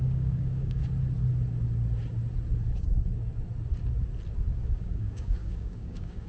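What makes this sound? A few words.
wind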